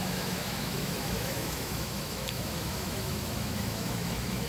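Steady low rumble of road traffic, with faint indistinct voices in the background.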